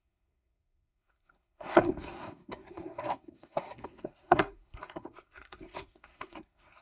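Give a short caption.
Small kraft-card product boxes handled on a table: cardboard rustling, scraping and sharp taps as boxes are slid open and set down.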